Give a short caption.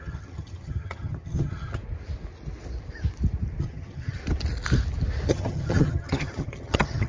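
Irregular footsteps and rustling as someone climbs through dry grass and over rock, with scattered sharp clicks of boots or gear.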